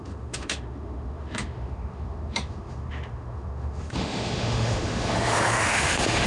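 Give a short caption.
Scattered small clicks and knocks of a bicycle saddle being set on its seat post and the clamp worked with an Allen key.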